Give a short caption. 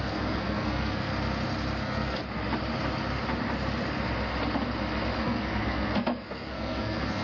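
The four-cylinder turbo diesel engine of a 2007 Terex 760B backhoe runs steadily at idle.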